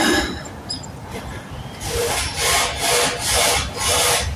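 A hand works the new fuel pump module and its rubber seal into the fuel tank opening, with a short breathy rustle about half a second in. In the second half come about five quick, evenly spaced rubbing scrapes.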